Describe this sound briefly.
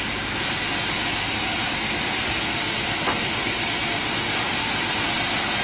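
Large sawmill band saw ripping lengthwise through a long timber beam as it is fed past the blade: a steady, unbroken hiss of blade through wood over the running machine.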